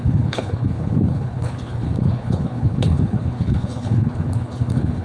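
Steady low hum, like a running electric fan, under a few sharp clicks and taps from eating by hand off a plate.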